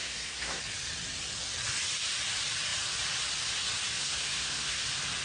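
Chopped onions sizzling in hot oil in a pan, stirred with a spoon; the sizzle gets louder about one and a half seconds in and holds steady.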